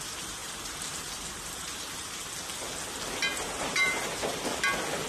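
Steady rain falling and spattering. About three seconds in, a few short high-pitched blips come in over the rain, under a second apart.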